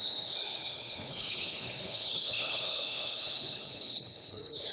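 Volleyball practice: balls being struck and bouncing on the court, several impacts over a few seconds.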